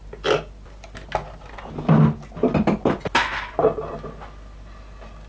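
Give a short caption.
Hand carving gouge pushed through a hardwood board, cutting a textured surface.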